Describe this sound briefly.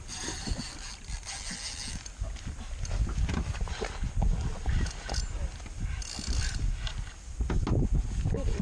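Wind buffeting the camera microphone over open water, with scattered knocks on the boat.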